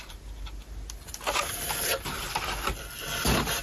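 Handling noise from carded toy cars: plastic blister packs clicking and rustling as they are handled, and a hand rummaging in a cardboard box. A few louder knocks and rustles come near the end.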